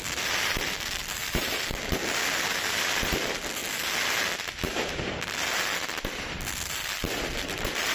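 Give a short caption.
Argento Expression firework battery firing shot after shot, each launch a sharp report, under a continuous dense crackling of its gold crackle (Goldcracker) stars.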